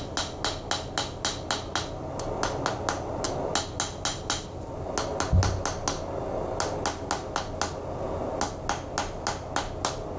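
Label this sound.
hammer on anvil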